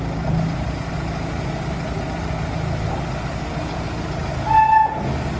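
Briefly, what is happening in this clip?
Terex TLB840 loader backhoe's diesel engine running.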